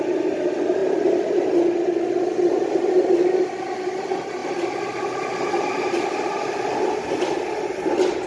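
Sydney Trains Waratah electric train at the platform, its electrical equipment giving a steady multi-tone whine over a rumbling hum. The sound drops about three and a half seconds in and fades near the end.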